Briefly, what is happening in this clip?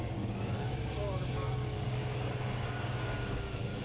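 Karosa B961 articulated city bus driving, heard from inside the passenger cabin.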